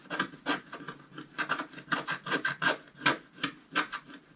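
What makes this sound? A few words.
scratch stylus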